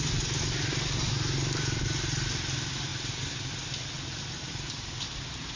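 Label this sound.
vehicle engine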